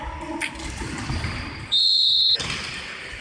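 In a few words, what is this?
whistle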